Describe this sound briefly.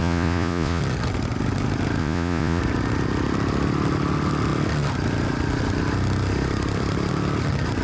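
Honda Magna 50's small single-cylinder engine running.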